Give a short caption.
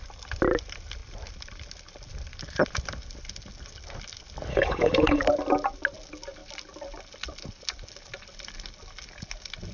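Underwater sound picked up by a submerged camera over a coral reef. Scattered sharp clicks and knocks come first.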